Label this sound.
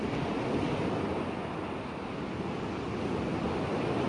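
ocean waves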